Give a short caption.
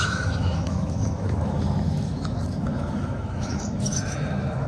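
Hens pecking at a bowl of cut fruit, beaks tapping in scattered clicks.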